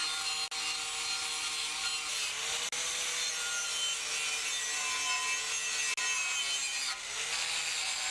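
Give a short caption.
Hand-held electric sander running with its abrasive pad scraping against the painted steel of a tractor frame, feathering the edges of the old paint before repainting. The motor's pitch wavers as the sander is pressed and moved.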